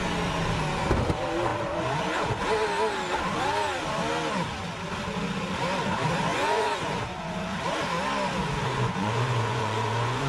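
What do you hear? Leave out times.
Onboard sound of a 2018 Ferrari Formula 1 car's 1.6-litre turbocharged V6 engine.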